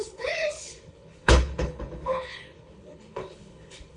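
A short, high-pitched child's vocal sound, then one sharp knock about one and a half seconds in, like a kitchen cupboard door shutting, followed by a few lighter taps and clicks.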